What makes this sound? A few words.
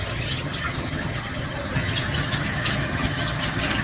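water tap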